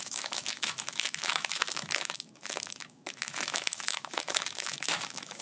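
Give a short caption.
Foil wrapper of a Pokémon TCG booster pack crinkling as hands work it and tear it open, with a couple of brief pauses.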